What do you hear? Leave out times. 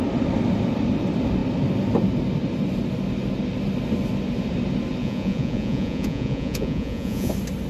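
Steady low mechanical rumble with a faint even hum, heard from inside a car in a rollover car wash.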